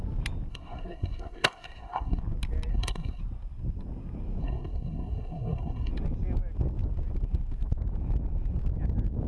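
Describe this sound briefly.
Wind buffeting the microphone.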